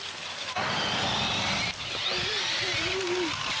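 Young children's voices calling out and shouting while they ride, with a rush of rumbling noise from a little under a second in that lasts about a second, then one child's wavering voice.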